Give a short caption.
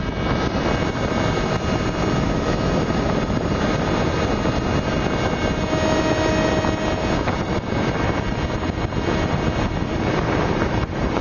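Electric motor and propeller of a Skywalker FPV model plane droning steadily, heard from its onboard camera, with heavy wind rushing over the microphone.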